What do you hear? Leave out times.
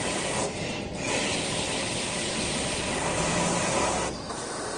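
GSI Creos PS.770 dual-action gravity-feed airbrush spraying paint.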